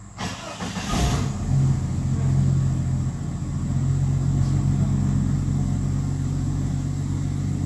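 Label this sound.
car engine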